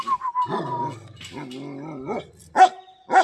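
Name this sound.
dog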